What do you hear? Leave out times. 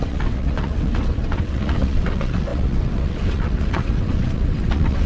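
Wind blowing across the microphone aboard a sailboat under way: a steady low rumble with a few faint clicks.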